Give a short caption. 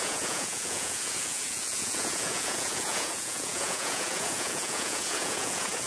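Compressed air rushing steadily out of a concrete mixer truck's coiled water hose, a loud even hiss. The water has drained out and nothing but air is coming through, the sign that the line is clear.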